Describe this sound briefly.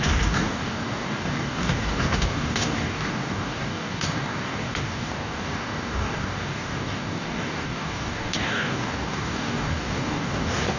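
Scattered clinks and knocks of cookware and utensils being handled.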